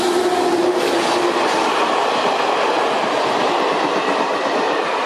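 SNCF BB 17000-class electric locomotive passing close, its steady hum fading out in the first second or two, followed by its train of stainless-steel DEV coaches rolling by with loud, continuous wheel-on-rail noise and a sharp click at the start.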